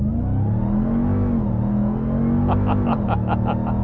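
Ram 1500 TRX's supercharged V8 heard from inside the cab while the truck drives on, a steady engine note that rises and falls gently in pitch. A person laughs in quick bursts about three seconds in.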